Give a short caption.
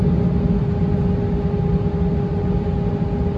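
Airbus A320-212's CFM56 jet engines running at idle during taxi, heard inside the cabin.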